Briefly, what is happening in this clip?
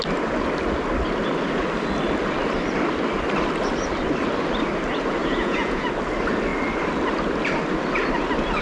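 River water running steadily, an even rushing hiss.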